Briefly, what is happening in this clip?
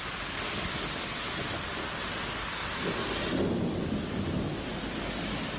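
Steady rain falling during a thunderstorm.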